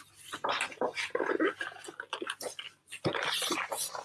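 Pages of a large hardcover picture book being turned and handled: irregular soft paper rustles and crackles.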